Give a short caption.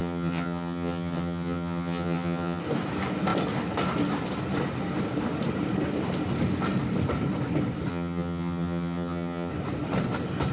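Running noise of a heritage railway coach heard from an open window: a steady rumble and rush of air, with the wheels clattering over rail joints in irregular clicks.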